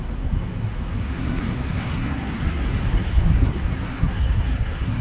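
JCB 3DX backhoe loader's diesel engine running with a steady low rumble. The sound cuts out briefly near the end.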